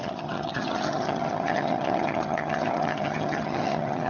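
Hot peanut oil sizzling in an outdoor propane deep fryer: a steady rushing hiss with many small crackles.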